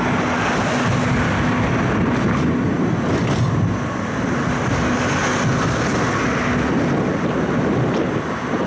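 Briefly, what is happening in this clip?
Siemens Combino tram running steadily along its track, heard from inside the car: continuous wheel-and-rail rumble with a steady hum through much of it.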